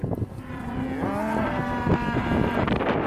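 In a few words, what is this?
cow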